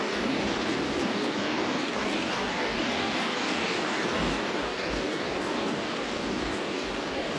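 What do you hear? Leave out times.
Steady, loud rush of falling and flowing water from a waterfall on a mountain creek.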